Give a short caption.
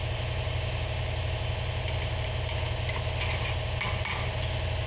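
Drill press motor running steadily with the bit spinning free, out of the cut.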